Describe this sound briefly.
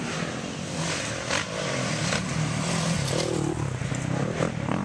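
Motocross dirt bike engines running hard at high revs, a loud, steady, rough engine noise with a few sharp cracks mixed in.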